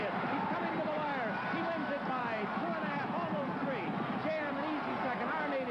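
A horse-race caller's voice calling the stretch run and finish over a cheering grandstand crowd, many voices overlapping at a steady level.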